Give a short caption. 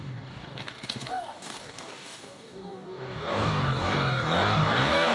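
Enduro dirt bike engines revving hard and dropping back, again and again, the pitch sweeping up and down.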